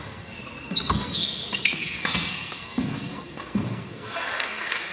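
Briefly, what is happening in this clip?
Badminton doubles rally on a wooden court.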